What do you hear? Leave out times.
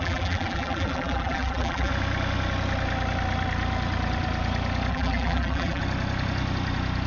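Massey Ferguson 1010 compact tractor's 0.9-litre three-cylinder diesel running at a steady speed while pulling a single-furrow mounted plough through the soil.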